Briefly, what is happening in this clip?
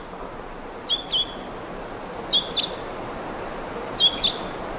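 A small bird calling.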